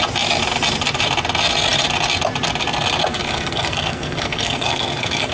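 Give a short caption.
Light clicks and taps of a steel steering rod and small plastic servo parts being handled and fitted.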